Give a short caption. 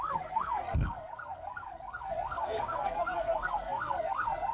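Emergency vehicle siren on a fast yelp, its pitch sweeping rapidly and evenly up and down without a break.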